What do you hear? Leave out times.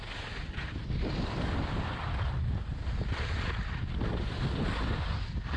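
Wind buffeting a GoPro action camera's microphone at skiing speed, a steady low rumble.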